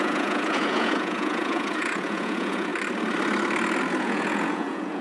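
A tractor-like engine running steadily at idle, fading down near the end.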